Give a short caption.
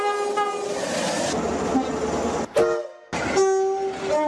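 A run of short clips of British main-line train two-tone horns, mostly HST power cars, each horn sounding high and low notes in turn. The clips are cut abruptly one into the next, and in places the noise of a train running by lies under the horns.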